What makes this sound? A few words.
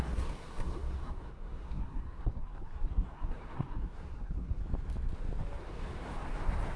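wind noise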